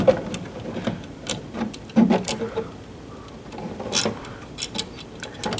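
Irregular small clicks, taps and rattles of a plastic wall switch and stiff wires being worked loose and pulled out of a crowded electrical box.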